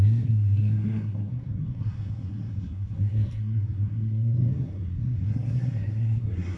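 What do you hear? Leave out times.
Engines of old wreck-race cars revving hard on a dirt track.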